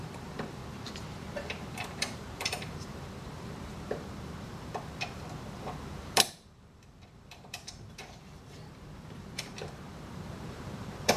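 Scattered light clicks and small knocks from hands working a syringe pump's jammed clasp. A louder click comes about six seconds in, after which the low background hum drops away, and a few more sharp clicks follow near the end.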